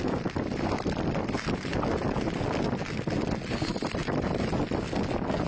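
Wind buffeting the microphone, a loud, constant blustery noise.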